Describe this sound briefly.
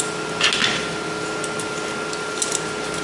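Sparse light metallic clicks and taps of small steel socket head cap screws being picked up and fitted by hand into an aluminium bracket and swivel hub.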